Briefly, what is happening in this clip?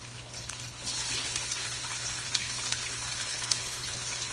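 Raw chicken pieces sizzling as they go into hot olive oil in a frying pan with garlic and onion.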